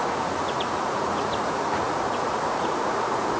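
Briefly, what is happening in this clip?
Small birds calling over a steady background hiss.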